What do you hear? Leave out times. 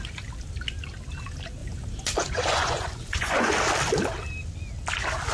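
Stream water.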